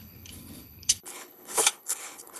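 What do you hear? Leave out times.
Hand ratchet clicking in quick runs as the bolts of a car's rear motor mount are backed out, with a few louder single metal clicks and knocks between the runs.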